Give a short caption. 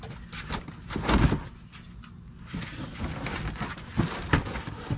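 Large cardboard engine box being opened and unpacked by hand: flaps bending and scraping, with irregular knocks and thunks as the box and its packing are handled.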